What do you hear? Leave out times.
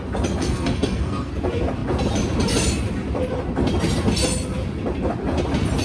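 Freight train cars rolling past: a steady, loud rumble of wheels on the rails.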